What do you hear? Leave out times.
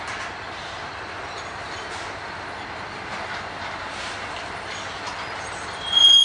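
Freight train cars rolling past on steel rails with a steady rumble, their wheels squealing now and then.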